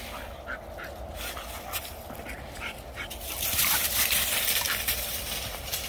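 Flat-coated retrievers running and scuffling over dry fallen leaves and grass, with irregular crunching and rustling, loudest around four seconds in as the dogs pass close.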